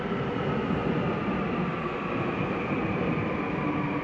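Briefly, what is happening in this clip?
Seoul Subway Line 2 electric train pulling into an underground station: a steady, loud rumble of the train with several whines that fall slowly in pitch as it slows.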